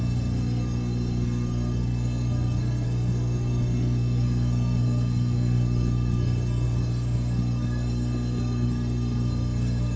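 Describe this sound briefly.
Steady low electrical hum with a set of faint steady tones above it, unchanging; no other sound.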